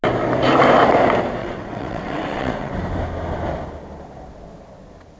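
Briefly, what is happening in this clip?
An SUV's engine running as it drives over soft mud, heard from a distance.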